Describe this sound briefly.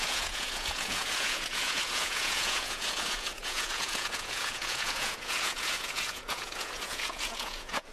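Plastic toilet liner bag crinkling and rustling steadily as it is tucked in around the rim of a portable toilet's bucket.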